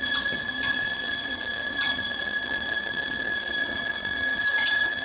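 CNC lathe machinery running with a steady high-pitched whine over a faint pulsing hum, with a few sharp metallic clicks as the steel part is handled at the chuck.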